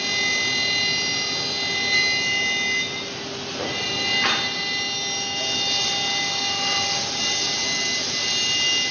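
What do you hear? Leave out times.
5-axis CNC router (Woodmaster Pro-Master-T3AP) machining a wooden part.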